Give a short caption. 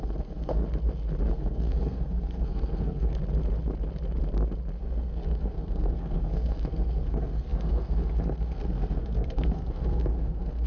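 Wind rumbling on an on-board camera's microphone as a road bike rolls over a gravel road, with the steady crackle and rattle of the tyres on loose gravel.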